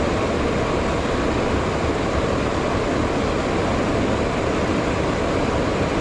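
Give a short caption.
Steady in-flight cockpit noise of a HondaJet: air rushing over the airframe together with the drone of its two GE Honda HF120 turbofans.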